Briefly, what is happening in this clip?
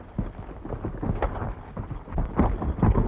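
Horses galloping, a rapid clatter of hoofbeats over a low rumble.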